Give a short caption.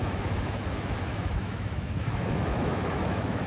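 Sea surf washing up on a sandy beach.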